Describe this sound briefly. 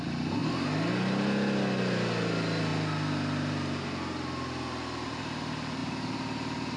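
BMW GS boxer-twin engine idling.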